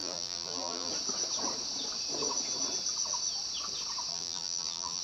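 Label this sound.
cricket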